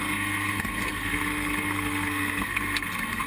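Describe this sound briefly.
Dune buggy engine running steadily under load while driving over soft sand, its pitch rising and falling a little with the throttle.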